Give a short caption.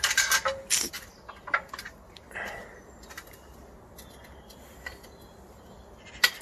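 Handling noises from a streetlight lantern head being worked on from a stepladder.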